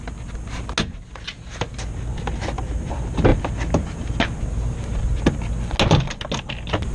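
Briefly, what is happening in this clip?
Plastic interior door trim of a Nissan Murano being pried loose and handled: irregular clicks and knocks, with a few sharper snaps among them.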